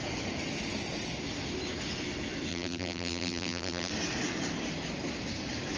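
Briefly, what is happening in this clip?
Norfolk Southern freight train of autorack and double-stack intermodal container cars rolling past: a steady rumble and clatter of steel wheels on the rails, unbroken throughout.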